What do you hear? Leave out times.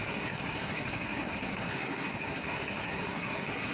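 Log sawmill running steadily as the carriage feeds a log of red mixed timber through the saw, slicing off a slab.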